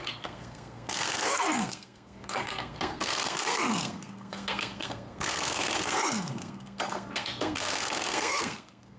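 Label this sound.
impact wrench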